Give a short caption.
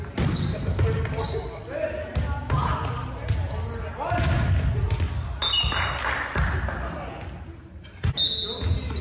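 Indoor volleyball play on a hardwood gym court: repeated thuds of the ball being struck and hitting the floor, short high sneaker squeaks, and players' voices calling out, echoing in the gym.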